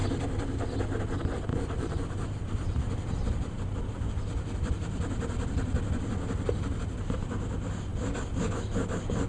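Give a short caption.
Wooden graphite pencil sketching on paper.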